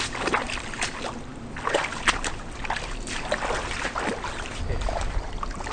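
Boots wading through shallow creek water: irregular sloshing and splashing steps.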